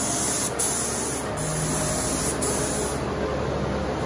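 Compressed-air primer spray gun spraying, a loud steady hiss of air and atomised primer that stops about three seconds in when the trigger is released.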